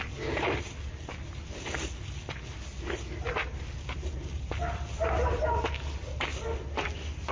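Footsteps on a dirt road, faint and regular at about two steps a second, with a faint distant call about five seconds in.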